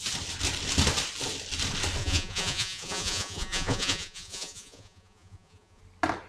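A handful of seven plastic game dice rattling and clacking together for about five seconds. After a short pause come two sharp clacks, about half a second apart, as dice are thrown down.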